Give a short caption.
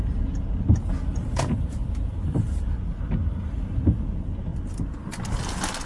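Low engine and road rumble inside a small car as it pulls in and stops, with scattered light clicks and knocks.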